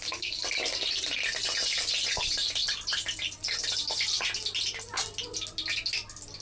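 Mustard oil heating in a kadai, sizzling with a dense crackle of small pops that eases off over the last couple of seconds; the oil is coming up to frying heat.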